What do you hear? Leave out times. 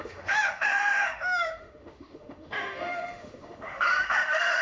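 Roosters crowing one after another, with clucking between the crows.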